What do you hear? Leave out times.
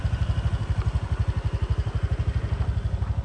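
Small motor scooter engine running steadily at low speed, with a fine, even pulsing low hum.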